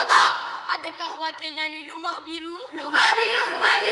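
A large group of children's voices chanting and calling out together in unison, with loud shouted lines at the start and near the end and long held notes in the middle.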